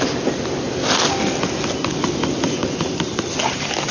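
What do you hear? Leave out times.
Dry leaf litter and twigs rustling and crackling, with many small sharp snaps, as a hand works among them at ground level.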